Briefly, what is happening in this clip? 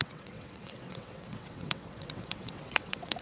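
Campfire crackling: irregular sharp pops and snaps over a steady hiss.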